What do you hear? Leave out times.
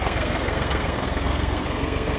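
John Deere 5310 tractor's diesel engine running steadily with a strong low hum and a few sharp clicks.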